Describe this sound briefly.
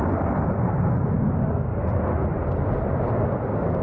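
Twin General Electric F404 turbofan engines of two F/A-18 Hornet jets running on the ground as the jets hold on the runway before takeoff: a steady, unbroken rushing jet noise.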